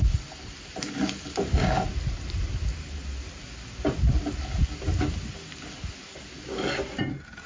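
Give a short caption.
Small potatoes sizzling in a frying pan while they are stirred and tossed, with repeated short scraping strokes.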